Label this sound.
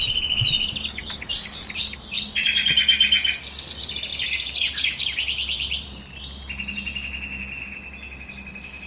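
songbird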